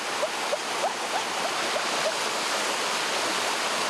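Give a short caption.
Rushing water of a rocky jungle stream, loud and steady.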